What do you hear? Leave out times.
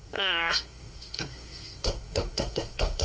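Plastic glue bottles handled while a small applicator bottle is refilled from a Tombow liquid glue bottle: a single sharp click.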